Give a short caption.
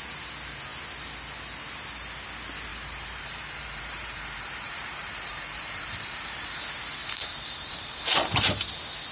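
A steady high-pitched hiss runs throughout.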